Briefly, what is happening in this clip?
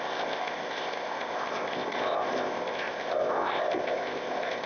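Riding noise from a Honda Vario automatic scooter under way: a steady mix of engine and road noise with no clear engine note.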